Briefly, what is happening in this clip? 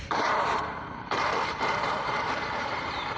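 RC model airplane's motor and propeller whining as the plane passes low and close.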